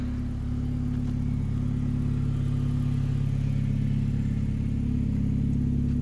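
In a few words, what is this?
car engine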